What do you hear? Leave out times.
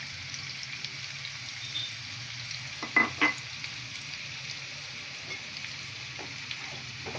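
Chopped small onions sizzling steadily in hot oil in a pan as they are stirred.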